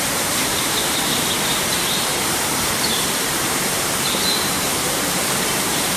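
A steady rushing hiss, like running water, with a few faint, short high chirps scattered through it.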